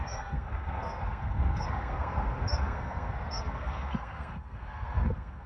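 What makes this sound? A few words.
bird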